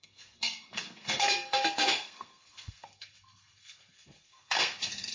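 Aluminium pressure cooker being opened: the metal lid clanks and clatters against the pot, with a brief ringing. A second clatter comes about four and a half seconds in.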